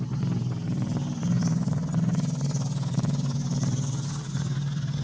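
A motor engine running with a steady low hum, under a faint steady high hiss.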